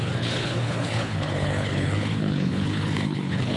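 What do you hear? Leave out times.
MRF 140 pit bikes' single-cylinder four-stroke engines ridden hard on a dirt trail.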